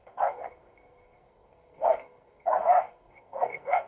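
Young Brittany spaniel barking: one bark, a pause, then a quick run of four or five barks.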